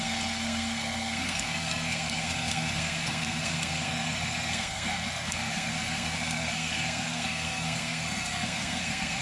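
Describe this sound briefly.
Tevo Tarantula 3D printer running a print: its stepper motors hum in low tones that jump to new pitches as the print head changes moves, over the steady whir of the hotend cooling fan.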